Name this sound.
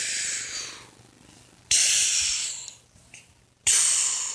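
breath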